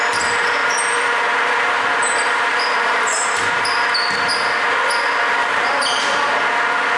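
Basketball game on a hardwood gym floor: sneakers squeaking in many short high chirps over a steady hiss, with a few thuds of the ball and players about six seconds in.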